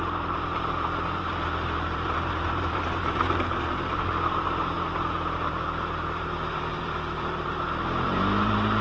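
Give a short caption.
Quad (ATV) engine running while riding, its pitch climbing and holding several times as the throttle is worked.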